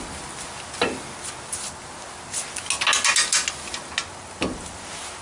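Wrench clicking and clinking on metal as a Stover lock nut is torqued down onto a steering tie-rod pin. A quick run of sharp clicks comes about three seconds in, with duller knocks near one second and just before five seconds.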